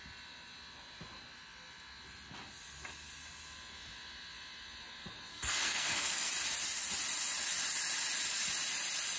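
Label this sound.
steam locomotive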